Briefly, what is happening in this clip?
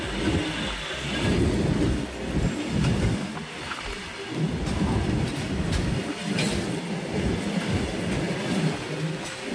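Freight train of goods wagons passing about a foot away: a loud, continuous rumble from the wheels on the rails, with irregular sharp clicks and knocks throughout.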